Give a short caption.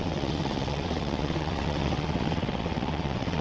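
NH90 helicopter running on the ground at idle, its twin Rolls-Royce Turbomeca RTM322 turboshaft engines and main rotor turning. It is a loud, steady drone with a fast low flutter and a thin high whine above it.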